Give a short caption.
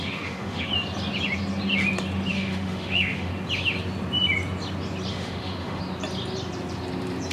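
Small birds chirping in quick runs of short chirps, over a low steady hum.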